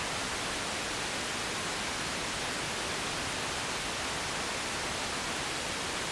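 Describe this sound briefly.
Steady, loud hiss of static noise, even and unchanging, with no other sound in it.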